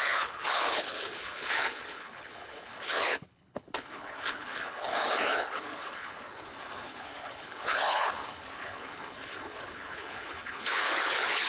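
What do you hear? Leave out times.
Garden hose nozzle on its jet setting spraying water in a steady hiss.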